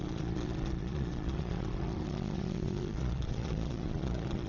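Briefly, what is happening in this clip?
Steady loud rumble of motorbike and traffic noise heard while riding in heavy traffic, mostly deep road and wind noise.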